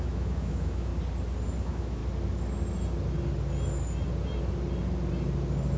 My house is about 2½ miles from Paine Field, where Paul Allen's Flying Heritage & Combat Armor Museum is headquartered. On weekends during the summer, we are frequently treated(?) to flyovers of some of his vintage WWII fighter planes; sometimes 3 or 4 of them together in formation. They fly circles over us, until they run out of gas and return to the field. They are loud.
Major elements:
* World War Two-era prop airplanes (I missed the little red jet earlier)
* Oystershell windchimes
* Distant leaf blowers
* Birds
* Delivery vans